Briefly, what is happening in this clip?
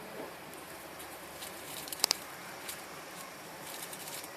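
Small claws of baby bearded dragons pattering and scratching on newspaper.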